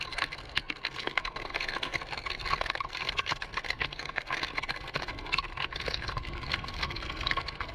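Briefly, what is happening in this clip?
Heavy rain with wind on the microphone: a dense, steady crackle of raindrops over a low rumble.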